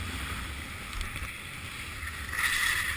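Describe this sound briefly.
Skis sliding and carving over groomed snow.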